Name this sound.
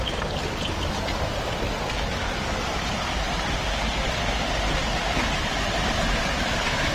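rain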